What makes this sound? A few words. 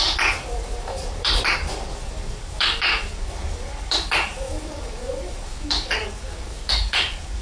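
finger snap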